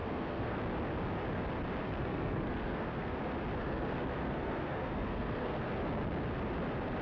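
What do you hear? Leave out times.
Steady rushing wind noise on the onboard camera microphone of a Bixler FPV model plane in flight, even and unbroken.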